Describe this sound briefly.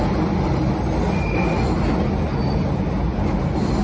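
London Underground 1972 Stock Bakerloo line train running: a loud, steady rumble of wheels on the rails, with short high wheel squeals now and then.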